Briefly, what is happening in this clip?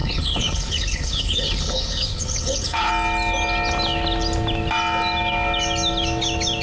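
Small birds chirping steadily.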